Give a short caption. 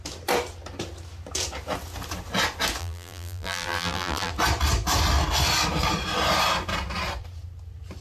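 Razor blade scraper scraping dried paint off window glass.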